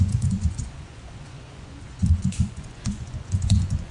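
Typing on a computer keyboard: a quick run of key clicks, a pause of about a second, then more keystrokes.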